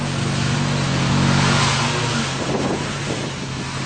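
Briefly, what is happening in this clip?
Riding lawn tractor's engine running steadily under load while it mows tall, thick grass, a low drone with a steady hiss over it. The sound grows louder and softer as the tractor moves across the field.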